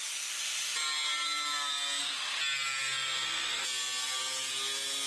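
Bosch 4.5-inch angle grinder cutting out a brace from a steel fender. It runs loud and continuously, its motor pitch sagging and recovering as the disc bites, then stops abruptly near the end.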